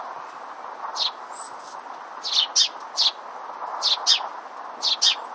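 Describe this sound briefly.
Small birds chirping.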